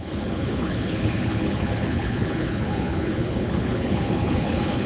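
Jet aircraft engine noise: a steady, loud rumble with a thin, steady whine running over it.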